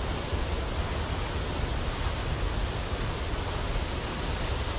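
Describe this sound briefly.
Waterfall water crashing and rushing, a steady, dense noise heaviest in the low end that stays even throughout.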